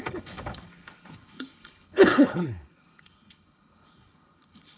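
A short vocal exclamation falling in pitch about two seconds in, amid a few faint scattered clicks.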